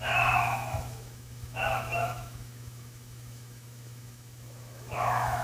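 A dog barking three times, twice close together near the start and once more near the end, over a steady low hum.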